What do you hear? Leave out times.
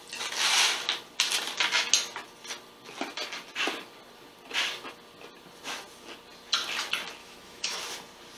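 Close-miked eating sounds at a table: a paper napkin crumpled and rustled while hands are wiped, and crunching and chewing of food, in irregular short bursts with a few light taps against a plate.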